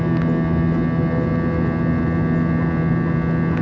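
Airliner cabin in flight: steady drone of jet engines and rushing air, with several steady humming tones running through it.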